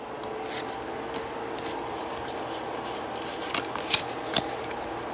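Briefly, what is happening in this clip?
Pokémon trading cards being handled and slid over one another in the hands.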